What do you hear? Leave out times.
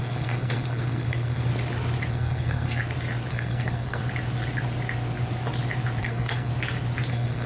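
A toy poodle chewing: faint, small crunching clicks scattered through.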